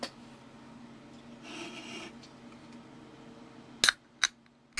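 Sharp clicks of a finger working the pull-tab of an aluminium soda can, three in about a second, the last the loudest, as the can is being opened. A brief rustle of handling comes earlier.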